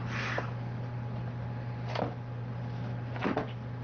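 Cardboard carton being jostled as a cat squirms inside it: a soft rustle near the start, then sharp knocks, one about two seconds in and two close together near the end.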